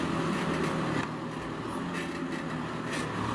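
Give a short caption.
Kubota M6040SU tractor's diesel engine running steadily under load while it pulls a disc harrow through dry soil. Its tone changes abruptly a few times.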